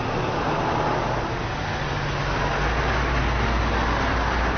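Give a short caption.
Airbus A320-232's IAE V2500 jet engines running at low taxi power as the airliner taxis: a steady rumble and hiss that swells and eases.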